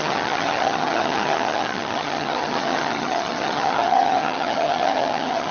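Sea surf washing onto the beach, a steady rush of waves, with faint distant voices calling out about two thirds of the way through.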